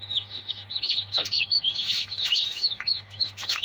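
Many newly hatched chicks peeping, a dense stream of rapid high-pitched chirps, over a low steady hum, with a few light clicks.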